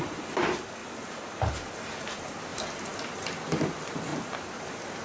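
Knocks and clatter from handling a 16mm film projector's carrying case as it is set down and opened: a sharp knock about half a second in, a duller one about a second later, and a short clatter near four seconds, over a steady hiss.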